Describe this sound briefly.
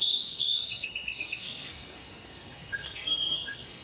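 Small birds chirping over steady outdoor background noise.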